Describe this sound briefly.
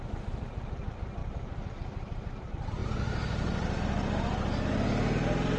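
Indian Chief Vintage motorcycle's V-twin engine ticking over at a standstill.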